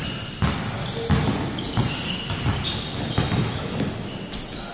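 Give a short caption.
Several basketballs bouncing irregularly on an indoor court as many players dribble at once, echoing in a large gym hall, with brief high squeaks of sneakers on the floor.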